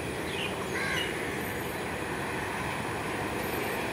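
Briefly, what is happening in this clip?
Distant approaching electric train, a steady rumbling noise that slowly grows louder, with birds calling a couple of times.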